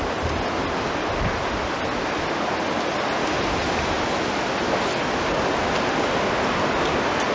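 Steady rushing roar of an F5 tornado's winds close by, slowly growing louder, with wind buffeting the camcorder microphone.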